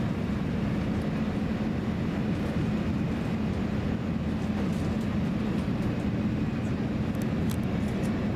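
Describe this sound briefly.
Airliner cabin noise during the landing of an Airbus A350-900 with Rolls-Royce Trent XWB engines: a steady low rumble of engines and airflow.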